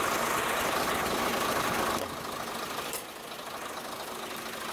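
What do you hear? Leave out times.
Isuzu Forward dump truck's diesel engine idling steadily, growing louder as the microphone nears the engine.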